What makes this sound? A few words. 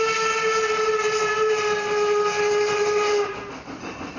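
steam whistle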